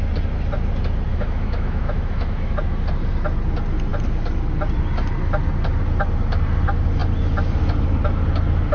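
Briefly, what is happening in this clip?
DAF XF 480's PACCAR MX-13 six-cylinder diesel idling.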